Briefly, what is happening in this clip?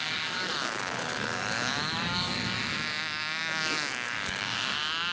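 Small model diesel engines on 1950s-style rail racing cars buzzing at high revs as the cars lap the track. The pitch swoops up and down again and again as cars pass.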